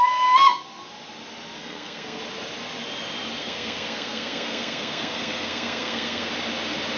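A short whistle blast about half a second in, the signal to depart. Then the electric hum of the RhB Ge 6/6 I 'Krokodil' locomotive slowly builds and rises in pitch as it powers up to start away.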